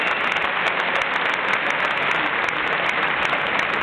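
Large crowd applauding steadily, a dense, continuous clapping.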